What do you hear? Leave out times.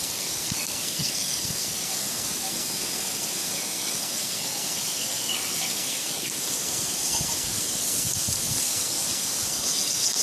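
Birds calling in short, high, repeated chirps several times over a steady outdoor hiss, with rustling and soft thuds of people walking through tall dry grass.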